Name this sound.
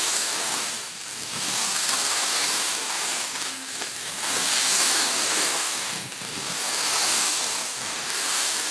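skis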